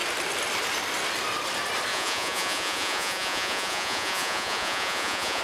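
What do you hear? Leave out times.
Standard gauge tinplate model trains running on three-rail metal track: a loud, steady noise of metal wheels rolling over the rails as a locomotive and its cars pass close by.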